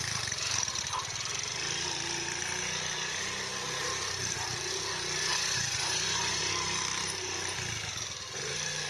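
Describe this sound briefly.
Honda Magna 50 with a Daytona bore-up cylinder, its small single-cylinder four-stroke engine rising and falling in revs as it is ridden slowly in tight circles.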